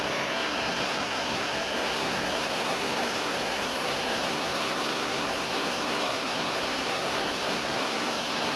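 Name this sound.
waterfall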